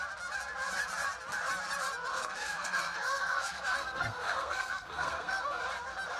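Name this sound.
geese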